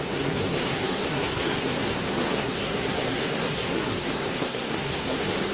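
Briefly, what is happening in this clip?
Heidelberg Speedmaster SM 102 two-unit sheetfed offset press running at steady speed.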